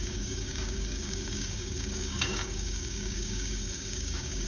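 White-fish strips searing in hot oil in a frying pan on medium-high heat, sizzling steadily, with a brief scrape about two seconds in.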